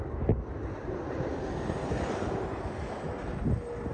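Jet noise from a Boeing 777-300ER's GE90 turbofans as the airliner passes low overhead on final approach: a steady, loud rumble, with wind buffeting the microphone.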